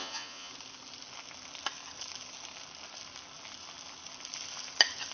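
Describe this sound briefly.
Steak searing in oil in a hot cast iron skillet, a steady frying sizzle, with a few sharp clicks as butter is spooned into the pan.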